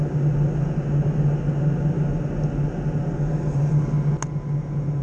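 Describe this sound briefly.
A steady low mechanical hum, like an idling engine or a running fan, unbroken throughout, with a couple of faint sharp clicks.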